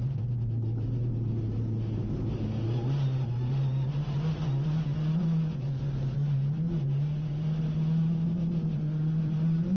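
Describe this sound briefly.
Rally car engine heard from inside the cockpit, held at high revs at full attack on a gravel stage, the pitch dropping briefly several times as the driver lifts and shifts gear.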